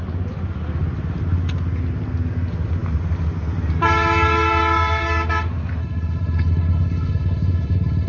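A vehicle horn sounds once, held for under two seconds about three and a half seconds in, over a steady low rumble of road traffic.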